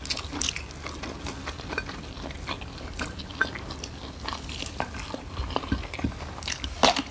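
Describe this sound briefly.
People eating and chewing food, with many short sharp clicking mouth sounds.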